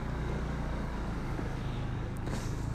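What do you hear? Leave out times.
Honda SH125i scooter's single-cylinder four-stroke engine running steadily as the scooter pulls away.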